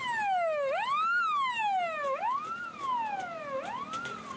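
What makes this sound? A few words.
siren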